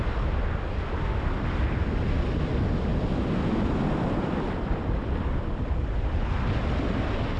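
Atlantic Ocean surf breaking and washing up the beach, the rush swelling about halfway through and again near the end, with wind buffeting the microphone as a low rumble.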